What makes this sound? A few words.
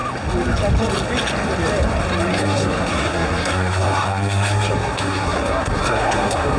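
wind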